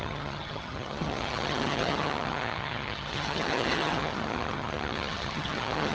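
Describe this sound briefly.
Wind buffeting the microphone over small waves washing in the shallows, with a few short splashes from a hooked striped bass being drawn in at the surface.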